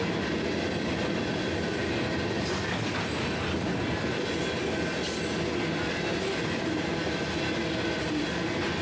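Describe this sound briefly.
Loaded grain hopper cars of a Union Pacific freight train rolling past in a steady rumble, with wheel clicks over the rail and a thin steady high squeal from the wheels.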